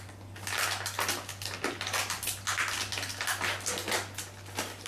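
Crinkling and crackling of a clear plastic food tray being handled and opened, a quick, irregular run of sharp rustles.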